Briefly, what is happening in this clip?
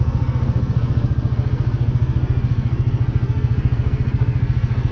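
Royal Enfield Meteor 350's single-cylinder engine idling steadily while the bike stands still.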